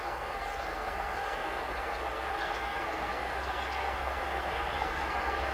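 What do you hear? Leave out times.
An EP2K electric locomotive hauling a passenger train approaches and passes, its steady running noise and hum growing louder throughout as the coaches come close.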